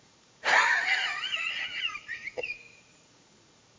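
A man's high, wavering, wheezy laugh. It starts suddenly under a second in, lasts about two seconds, and has a short knock near its end.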